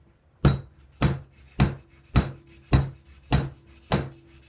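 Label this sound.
hammer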